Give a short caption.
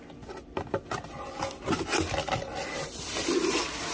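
Cardboard box flaps being pulled open and handled, with scraping and rubbing of cardboard and rustling of a cloth helmet bag.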